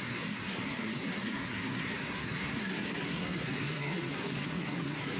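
Road traffic passing by, a steady engine hum with one vehicle going past near the end, its engine note dropping in pitch.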